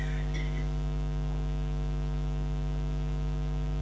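Steady electrical mains hum from the sound system: a low buzz with a stack of even overtones that holds unchanged throughout.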